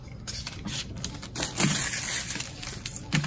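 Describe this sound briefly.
Plastic-wrapped trading card packs crinkling as they are shuffled in the hands and dropped one at a time onto a wooden table: irregular soft crackles and light taps.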